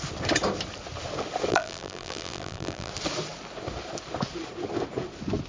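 Camouflage netting rustling and scraping as it is handled, with irregular clicks and a few sharper knocks, the loudest about a half and one and a half seconds in.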